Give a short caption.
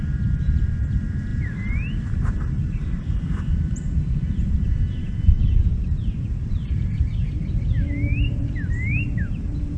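Wind rumbling on an outdoor microphone.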